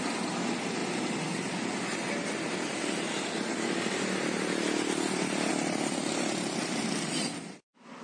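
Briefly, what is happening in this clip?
Road traffic noise as heavy diesel trucks drive past, a steady low drone of engines and tyres.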